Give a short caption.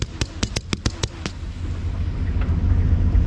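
Fireworks crackling: long runs of rapid sharp pops in quick succession.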